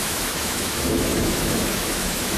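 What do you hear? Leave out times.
Thunderstorm: steady rain hiss.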